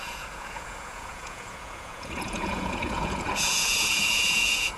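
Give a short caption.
Scuba diver's breathing through a regulator, heard underwater.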